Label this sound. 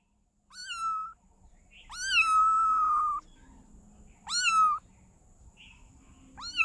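kitten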